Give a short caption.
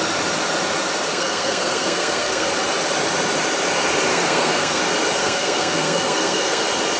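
Handheld hair dryer blowing steadily, a constant rush of air with a faint high whine.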